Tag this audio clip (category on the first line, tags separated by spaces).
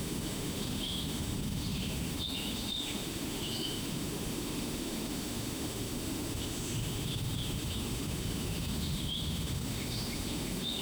Soundscapes > Nature
phenological-recording sound-installation